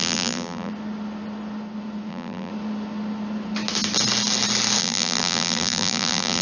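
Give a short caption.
Electric arc welding on steel.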